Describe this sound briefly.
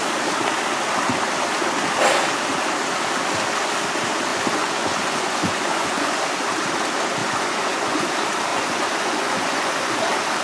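Running water of a stream, a steady rushing sound.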